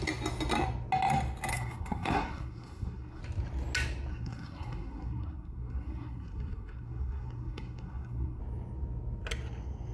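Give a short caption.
Hand caulking gun clicking as its trigger is squeezed to push construction adhesive onto the back of a ceramic tile.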